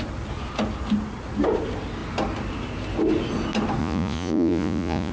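Wrench turning a truck's air-brake slack adjuster, giving a run of irregular clicks and knocks about every half second to a second: the brakes are being taken up because they are way out of adjustment.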